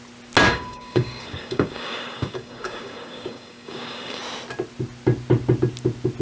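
A hammer strikes the back of a Craftsman hand impact driver once, a sharp metal blow with a brief ring, about half a second in. The blow shock-turns a rust-seized screw. Lighter knocks follow, then a quick run of small metallic clicks and taps near the end.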